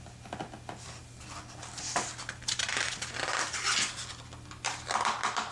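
A page of a large hardcover picture book being turned by hand: the paper rustles and crinkles, with a few sharp crackles near the end.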